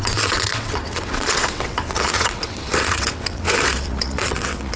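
Kitchen knife chopping Kalamata olives on a wooden cutting board: a run of irregular cuts, the blade crunching through the olives and tapping the board.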